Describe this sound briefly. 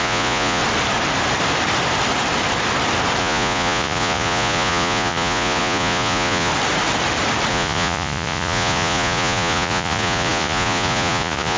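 Steady rain falling on a dirt yard, puddles and trees: an even hiss.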